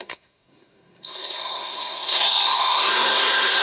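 A click near the start, then a Milwaukee cordless drill starts about a second in, spinning a screwdriver held in its chuck. Its motor whine steps up in pitch twice as it speeds up, then runs steady at high speed.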